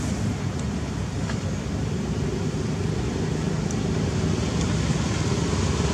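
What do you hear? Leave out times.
A steady low motor rumble with voices in the background.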